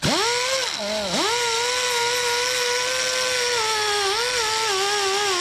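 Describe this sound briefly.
Small hand-held rotary tool with an abrasive sanding disc whining at high speed as it sands the metal fuel pump sender cover. Its pitch dips and wavers as the disc is pressed onto the metal. It stops and spins back up a few times.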